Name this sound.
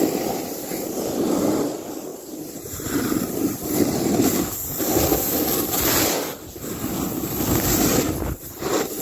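snowboard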